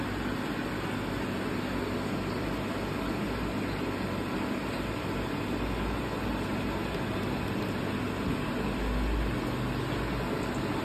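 Steady mechanical hum and hiss, with a low rumble swelling briefly about nine seconds in.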